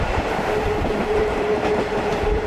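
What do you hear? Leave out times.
KiHa 40 series diesel railcar heard from aboard while running, its diesel engine droning under the clatter of wheels on the rails.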